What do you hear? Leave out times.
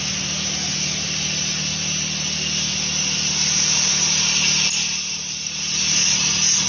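Standing steam locomotive No. 85 Merlin, a GNR(I) compound 4-4-0, hissing steam steadily over the low, even hum of a diesel railcar's engine idling.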